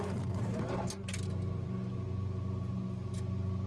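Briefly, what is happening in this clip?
A steady mechanical hum from nearby running equipment, overlaid with clicks, knocks and rattles as cartridge fuses are forced into tight fuse clips.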